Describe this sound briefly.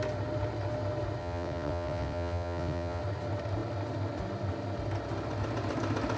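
Janome sewing machine's motor running steadily as it winds thread onto the bobbin, driven by light pressure on the foot pedal.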